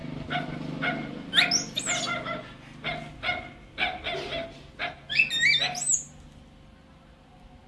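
Baby monkey giving short, high-pitched squealing cries that rise and fall in pitch, in two spells: around one and a half seconds in and again about five to five and a half seconds in.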